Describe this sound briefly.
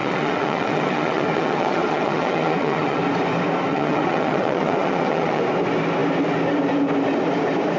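Passenger coaches of a steam-hauled train rolling steadily past close by: a continuous rumble and hiss of wheels running on the rails.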